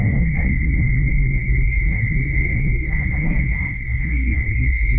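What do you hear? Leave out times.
A steady high-pitched chorus of night-calling animals in the field, holding one unbroken pitch, over a low shifting rumble of noise on the microphone.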